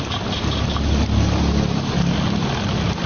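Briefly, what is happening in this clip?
Heavy rain drumming steadily on a tin roof, with a low rumble of thunder that swells and fades a couple of times.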